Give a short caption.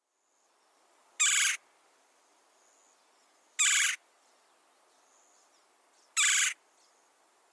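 Red-bellied woodpecker calling.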